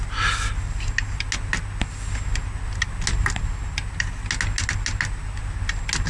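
Push buttons on a Chinese diesel heater's LCD controller clicking as they are pressed over and over to key in the settings code, irregular clicks with quick runs of presses, over a steady low hum.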